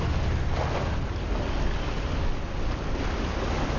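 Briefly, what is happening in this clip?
Wind buffeting the microphone in irregular gusts over the low, steady drone of a large ship's engine.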